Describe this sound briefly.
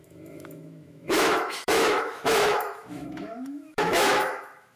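Large dogs barking in loud, deep, repeated barks.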